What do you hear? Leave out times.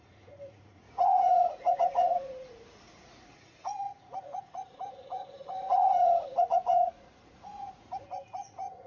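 Zebra dove (Bangkok perkutut) cooing in three bouts. Each bout is a quick run of short, clipped coos with a longer coo that slides down in pitch.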